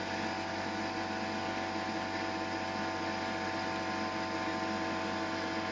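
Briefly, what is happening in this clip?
Air compressor running steadily, its motor and pump charging the tank with air.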